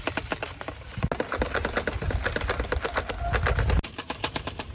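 Rapid, irregular clicking and rustling of leaves and twigs as a long wooden pole is pushed about among tree branches, over a low rumble that cuts off about four seconds in.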